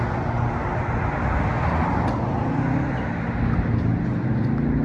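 Motor traffic passing: a steady road noise with a low engine hum, swelling about a third of the way in. Near the end comes a single sharp knock from the tennis ball.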